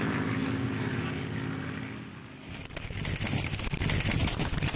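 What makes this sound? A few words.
machine gun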